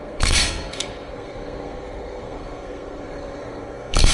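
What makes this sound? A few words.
air rifle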